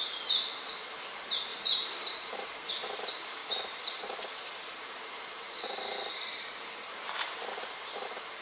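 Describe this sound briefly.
Woodland songbirds singing.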